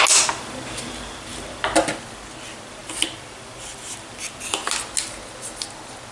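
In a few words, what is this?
plastic packaging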